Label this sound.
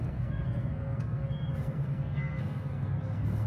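bus engine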